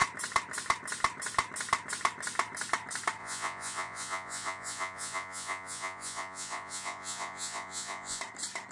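Headless pin making machine running, its die stroking in a steady rhythm of about four sharp metallic clicks a second over a steady hum.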